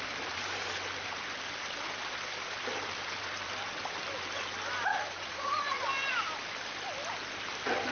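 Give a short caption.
Steady rush of river water running.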